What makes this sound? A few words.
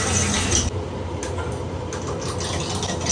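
water pipe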